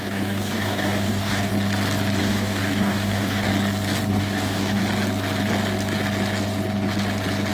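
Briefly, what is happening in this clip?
Motorised drum carder running with a steady electric hum, its large wool-covered drum spinning fast as a batt builds up.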